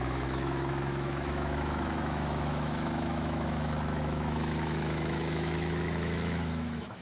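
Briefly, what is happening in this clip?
Straight-piped Scania truck's diesel engine pulling away under load, revving up through the gears with three gear changes, each shift marked by a short sharp crack from the exhaust.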